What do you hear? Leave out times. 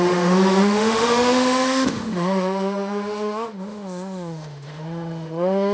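Peugeot 106 racing car's 1.6-litre four-cylinder engine revving hard, its pitch climbing through each gear and dropping on lift-off and braking for the cones and hairpins, with tyres squealing at times. The sound breaks off abruptly several times as one pass gives way to the next.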